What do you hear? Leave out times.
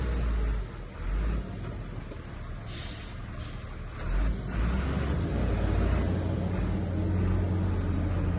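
Heavy diesel engine of earthmoving machinery running steadily under load.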